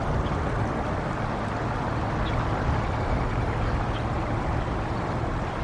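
Steady wind rumble and hiss on an outdoor camera microphone, with a few faint short high chirps.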